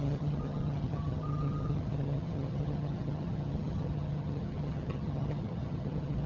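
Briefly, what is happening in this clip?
A steady low rumble like a running vehicle.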